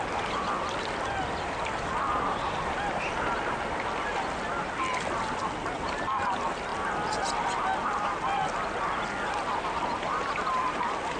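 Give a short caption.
A flock of waterfowl calling.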